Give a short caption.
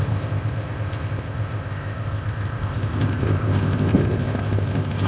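Supercharged Allison V12 aircraft engine of a pulling tractor running at full power.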